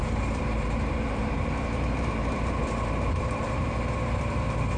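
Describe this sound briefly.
Steady drone of a diesel railcar's engine and wheels on the track, heard inside the driver's cab, with a few faint clicks from the rails.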